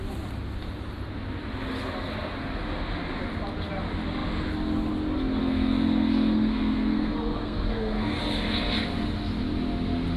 興仁里, Magong City - In the square
In the temple square, Traffic Sound, Small village, Birds singing
Penghu County, Magong City, 23 October 2014